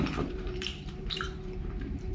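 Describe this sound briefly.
Crunching and chewing of crisp fried mealworms: a run of short, irregular crunches.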